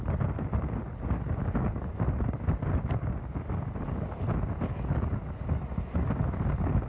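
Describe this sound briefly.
Indian Railways sleeper coach running at speed, heard at its open doorway: wheels clattering over the rails under heavy wind on the microphone.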